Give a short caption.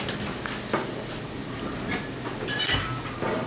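Small clicks, taps and light metallic clinks of a soldering iron, perfboard and small tools being handled on a desk during soldering.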